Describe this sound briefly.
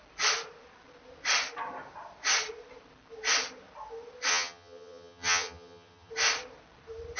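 Kapalbhati breathing.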